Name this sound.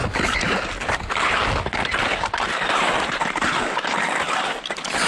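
footsteps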